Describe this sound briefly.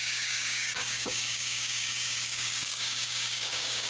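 Compressed air hissing steadily from an air blow gun nozzle pressed to the barb fitting of a screen door closer converted into a pneumatic cylinder, fed at about 150 psi.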